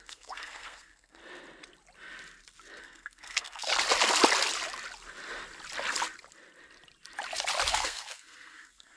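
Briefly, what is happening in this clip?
Water splashing and sloshing in several separate bursts as a small carp, shot with a slingshot fishing arrow, thrashes while it is hauled in at the water's edge.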